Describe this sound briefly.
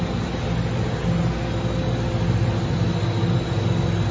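Moto Guzzi V7 850's air-cooled transverse V-twin running at a steady speed on a dynamometer during a measurement run, under a steady rushing noise. It breathes through an open sport air filter and exhausts through Mistral mufflers.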